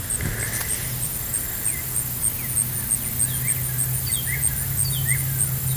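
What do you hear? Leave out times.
Pond-side ambience: insects keep up a steady, very high, evenly pulsing trill while birds call in many short, falling chirps, over a low steady hum.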